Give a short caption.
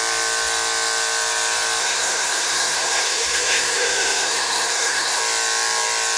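Corded electric dog-grooming clippers run with a steady hum as they clip a Maltese's leg coat.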